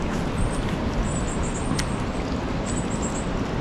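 A small bird chirping high and thin, in quick clusters of two to four notes repeated several times, over a steady background hiss. A single sharp click comes about two seconds in.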